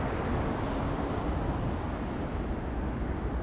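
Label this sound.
road traffic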